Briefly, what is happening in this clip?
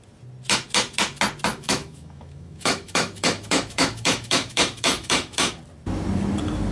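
Fret wire being driven into the guitar's fingerboard slots with a small plastic-headed fret hammer.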